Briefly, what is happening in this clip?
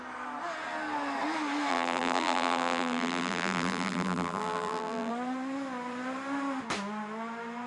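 Rally car engines revving hard through the gears, the first a Citroën DS3 passing close. The pitch climbs and drops again and again with each upshift and lift.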